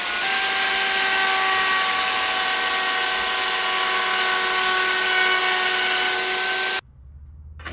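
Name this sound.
circular saw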